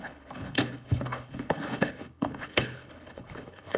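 A blade slitting packing tape on a cardboard box, then the cardboard flaps pulled open and the packed products shifting: a run of sharp clicks, knocks and scrapes over rustling.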